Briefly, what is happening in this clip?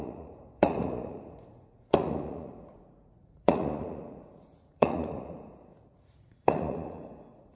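A bowling ball dropped again and again onto shoe insoles on a concrete floor.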